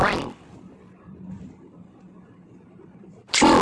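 Two short, loud raspy bursts about three seconds apart, one right at the start and one near the end, with a faint low steady hum between them.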